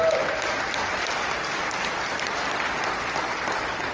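Audience applauding, many claps fading toward the end, with a single held tone ringing out over the first second.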